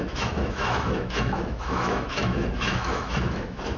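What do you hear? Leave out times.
Spring pole lathe turning a wooden spindle: a hand chisel cuts and scrapes the spinning wood, making a rough, continuous shaving sound that swells and eases as the foot treadle drives the work back and forth.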